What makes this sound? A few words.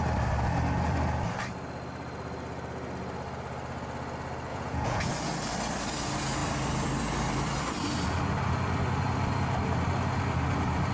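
sawmill engine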